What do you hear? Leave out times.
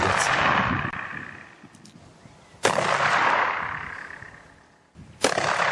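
.44 calibre percussion (cap-and-ball) revolver firing black-powder combustible paper cartridges.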